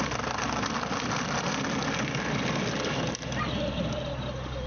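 Battery-powered ride-on toy ATV driving, its electric motor and gearbox running over a steady noisy rush. About three and a half seconds in there is a click, and after it a wavering whine.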